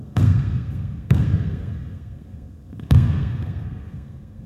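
Basketball bouncing on a hardwood gym floor: three hard single bounces at uneven intervals, each ringing on in the hall's echo.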